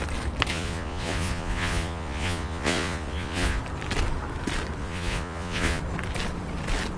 Lago di Poschiavo, Rundwanderung
Lago die Poschiavo, Weg neben Rhätischer Bahn, Weltkulturerbe